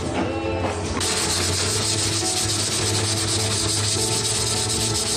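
Hand sanding of cured body filler on a Toyota Camry body panel with sandpaper: rapid, even back-and-forth scraping strokes that start about a second in and keep a steady pace.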